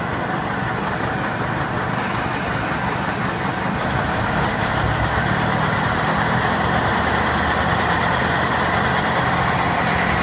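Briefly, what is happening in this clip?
KiHa 40 diesel railcar's engine idling steadily while the train stands at the station.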